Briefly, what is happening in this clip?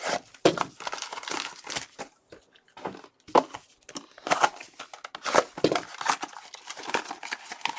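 Foil wrappers of 2017 Contenders Optic football card packs being torn open and crinkled by gloved hands, in irregular crackly bursts.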